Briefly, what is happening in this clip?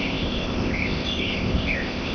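Outdoor nature ambience.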